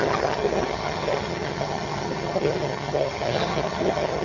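Underwater water noise: an irregular gurgling, sloshing wash around the camera.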